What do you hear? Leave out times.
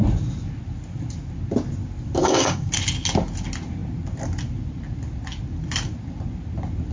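Light clicks and taps of pens being handled on a desk: a pen set down and another picked up and readied.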